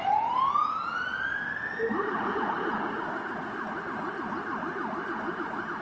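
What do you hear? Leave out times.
Police car siren on a code 3 response.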